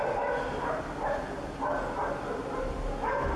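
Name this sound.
dog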